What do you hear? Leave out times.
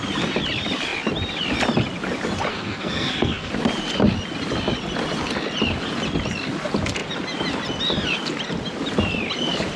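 Water lapping and gurgling against the hull of a Hobie Tandem Island sailing kayak under way, with a few knocks on the boat.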